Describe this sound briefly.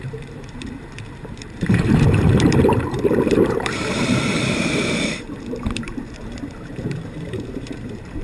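A scuba diver's exhaled bubbles from the regulator, heard underwater through a waterproof camera housing.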